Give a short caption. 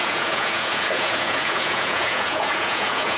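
Steady rush of running water.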